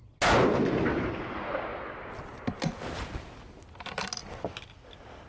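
A single shot from a 6mm Creedmoor bolt-action rifle about half a second in, dying away over about a second and a half. A few short metallic clicks follow as the bolt is worked.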